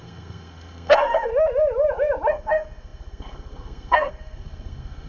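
Small dog giving a loud, wavering howl-like bark for nearly two seconds, its pitch wobbling up and down, then one short sharp bark.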